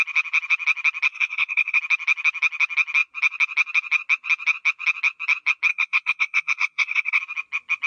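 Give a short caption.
Male Oriental tree frog (Hyla orientalis) calling with its vocal sac inflated: a long, loud, fast run of sharp croaking pulses, its advertisement call.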